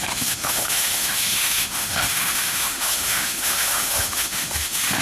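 A Border Collie gives short dog sounds as it jumps and snaps at the spray from a garden hose, over a steady hiss of the spraying water. The loudest sound comes just before the end.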